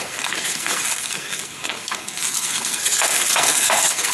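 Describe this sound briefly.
Leaves rustling and crinkling as hands unwrap leaf-wrapped bundles of ingredients.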